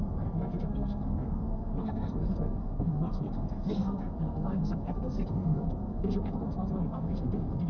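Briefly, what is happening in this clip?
Steady road and engine noise inside the cabin of a moving car, with an indistinct voice beneath it.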